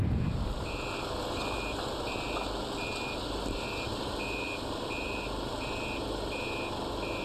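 Wind buffeting the microphone, cut off about half a second in, then a vehicle's reversing alarm beeping at a steady pace, about three beeps every two seconds, over a steady background rumble.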